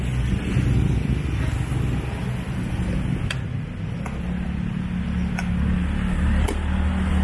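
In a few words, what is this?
street traffic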